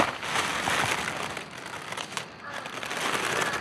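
Dry leaf litter rustling and crackling, and soil scraping and crumbling, as gloved hands and a small knife dig young mushroom buttons out of the forest floor.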